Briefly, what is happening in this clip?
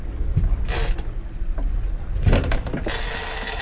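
Fishing reel being wound against a hooked bluefin tuna, its gears and ratchet clicking, over a steady low wind rumble.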